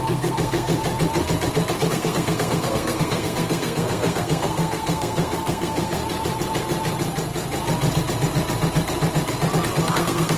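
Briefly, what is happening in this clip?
CNY E900 computerized embroidery machine stitching at speed on a test run after repair: a rapid, even needle clatter over a whine that steps up and down in pitch as the machine runs.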